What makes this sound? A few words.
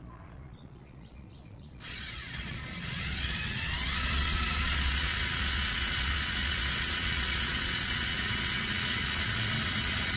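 power drill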